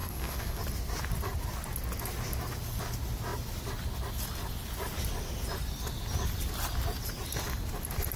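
An old Gordon Setter panting close to the microphone, with a low steady rumble underneath.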